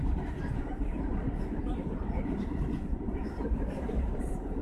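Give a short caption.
New York City subway train running at speed, heard from inside the car: a loud, steady rumble of wheels on the rails.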